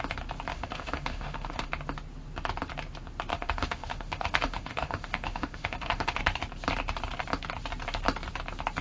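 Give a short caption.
Steady, fast typing on an Akko MOD007 mechanical keyboard fitted with Gateron Black Crystal Silent Red switches lubed with Krytox 205g2, an FR4 plate and GMK keycaps. The silent switches give a dense run of dampened keystrokes, thinning briefly a few times.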